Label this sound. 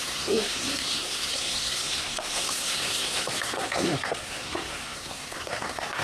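frying food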